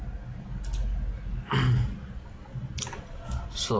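A few light computer mouse clicks, with a short vocal sound, an "uh" or breath, about halfway through and a spoken "So" at the very end.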